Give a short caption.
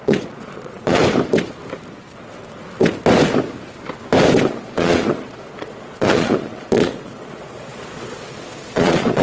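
Golden Eye firework battery (cake) firing shot after shot.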